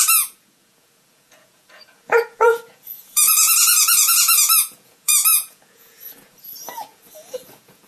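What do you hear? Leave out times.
Tiny rubber duck squeezed again and again, giving high fluttering squeaks.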